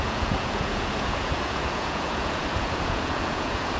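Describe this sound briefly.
Shallow river rushing over stony riffles, a steady rushing of water, with wind rumbling on the microphone.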